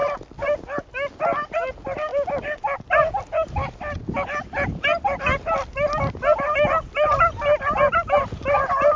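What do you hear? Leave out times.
Pack of beagles baying as they run a rabbit track.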